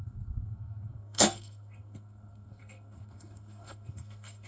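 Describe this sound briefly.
Compound bow being shot.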